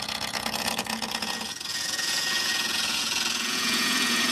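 Wood lathe spinning a blank while a hand-held turning tool cuts into the wood, a steady hiss of shavings being sheared off over the lathe's hum. The cut gets louder and steadier about two seconds in.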